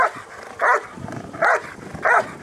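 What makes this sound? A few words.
dog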